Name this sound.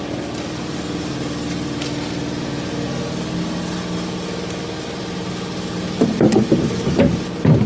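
drawer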